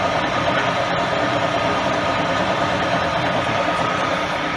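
Weiler Commodor lathe running with its spindle turning: a steady machine hum with a few constant whining tones, as the chuck's runout is checked with a dial test indicator.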